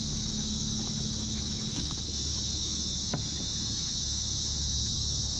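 Electric motor of a War Horse motor kayak running in forward gear. Its steady hum stops about two seconds in, with a steady high-pitched hiss throughout.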